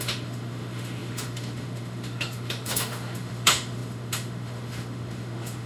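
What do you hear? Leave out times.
Aluminium paramotor frame parts knocking and clinking as they are handled and fitted together.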